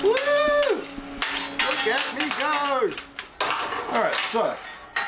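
Steel chains and the flat-steel engine leveler clinking and clanking as they are handled, with several squeaky tones that rise and fall in pitch.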